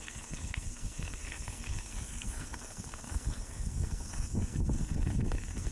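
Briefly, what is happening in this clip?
Bicycle riding on a gravel trail.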